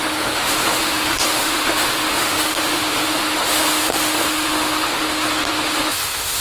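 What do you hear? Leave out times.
Charcoal fire under a spit-roasting salmon, crackling with sharp pops as fat drips onto the coals.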